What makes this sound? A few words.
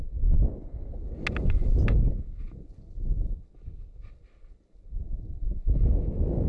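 wind noise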